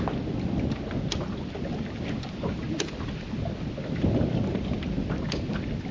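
Wind buffeting the microphone on an open boat, with water lapping at the hull, making a steady low rumble. Three sharp clicks stand out, about a second and a half to two and a half seconds apart.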